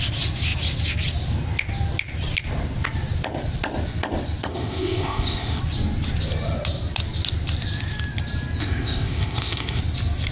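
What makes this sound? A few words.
candy wrapper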